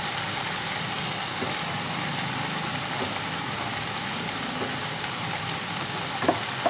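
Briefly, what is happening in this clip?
Potato-and-onion gram-flour pakoras deep-frying in hot oil in a kadai: a steady sizzle.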